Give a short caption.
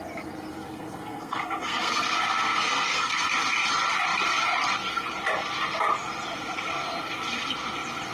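Birds calling and chattering over steady outdoor background noise.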